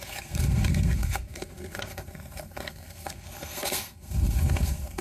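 Handling noise on a tabletop: a paper instruction sheet rustles as it is picked up and unfolded, with two dull low thumps from things being set down or handled, about half a second in and again near the end.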